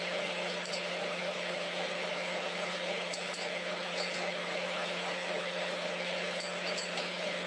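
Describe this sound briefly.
Milling machine running with a steady hum, spindle turning, as it sets up to mill flats on a drawbar.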